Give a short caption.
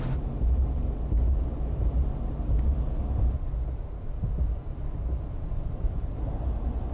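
A door shuts with a single sharp thud.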